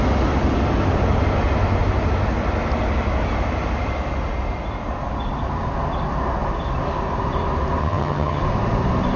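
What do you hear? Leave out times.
Diesel engine of a Class 43 HST power car running as the train pulls away, its rumble fading.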